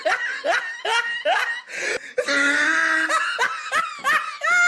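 A person laughing hard in a high-pitched fit, with quick rising-and-falling 'ha' sounds about four a second. There is a brief catch of breath about two seconds in, and the fit ends in a drawn-out arched squeal near the end.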